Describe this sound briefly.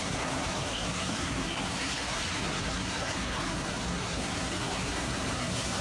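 Steady low rumble of fire engines running at a working fire, mixed with the hiss of water streams and faint voices in the background.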